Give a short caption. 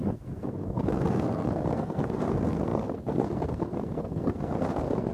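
Strong wind buffeting the microphone.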